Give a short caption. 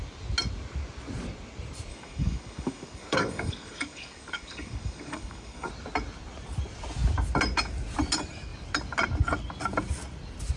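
Socket wrench on the crankshaft pulley bolt of a Detroit Diesel 8V-71 two-stroke V8, clicking and clinking as the crankshaft is worked round by hand.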